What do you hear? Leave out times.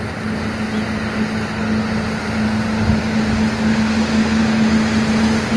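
Motorboat engine running with a steady hum, under wind on the microphone and the wash of its wake breaking on the water.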